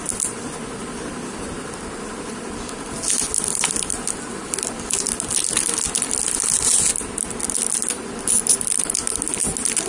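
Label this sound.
plastic wrapper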